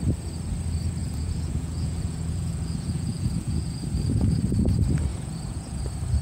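Insects chirping steadily in a high, pulsing band, over a low rumble that grows louder and choppier about four seconds in.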